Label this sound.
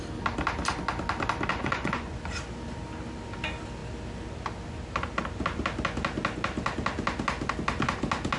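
tapping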